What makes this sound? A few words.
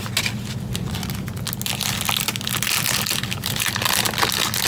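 plastic packaging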